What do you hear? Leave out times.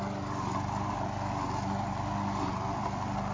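Troy-Bilt push lawn mower's gasoline engine running steadily as the mower is pushed through grass, cutting it.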